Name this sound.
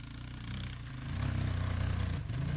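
ATV engine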